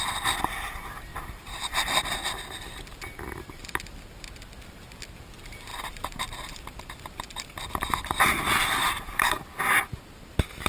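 Handling noise from a handheld camera carried on foot: scraping and rustling in patches, with a few sharp clicks near the end.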